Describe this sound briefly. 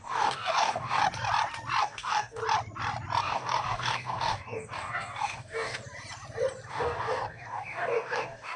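Muscovy ducks making short low calls over a dense, continuous run of quick clicks.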